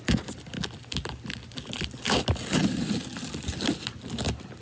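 A plastic-wrapped cardboard box being pried and torn open by hand: crinkling and tearing, with a few sharp snaps as the packaging gives.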